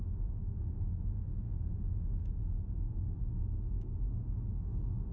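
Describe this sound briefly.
Steady low road rumble of a car driving, engine and tyre noise heard from inside the cabin, with a few faint small ticks now and then.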